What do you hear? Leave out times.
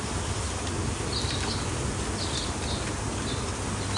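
Feral honeybees buzzing around an open hive box, a steady low hum.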